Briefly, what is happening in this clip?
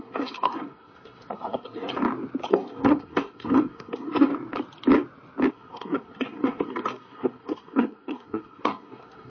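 A person chewing a soft, crumbly food close to the microphone: steady, irregular wet mouth sounds with many small clicks and lip smacks.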